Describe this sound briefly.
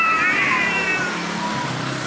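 Domestic cat yowling in a standoff with another cat.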